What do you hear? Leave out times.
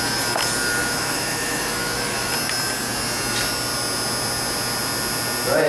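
Steady electrical hum, with a few faint clicks.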